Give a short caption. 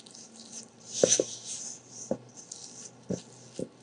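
A silicone spatula stirs and scrapes dry macaron-shell ingredients into a thick paste in a stainless steel bowl.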